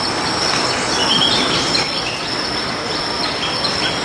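Tropical forest ambience: a steady high insect drone with scattered short bird chirps over it.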